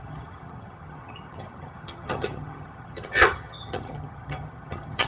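Metal clanks and knocks from a railroad crossing gate mechanism's housing as its cover is opened and handled. The loudest knock comes about three seconds in, with a short metallic ring, followed by a few lighter knocks. A steady low hum runs underneath.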